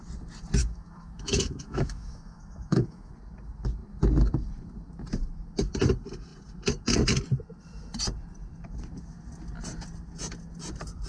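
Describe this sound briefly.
Hand tools scraping and clicking against the plastic trim and glass at the top of a car windshield while prying trim and the antenna wire loose.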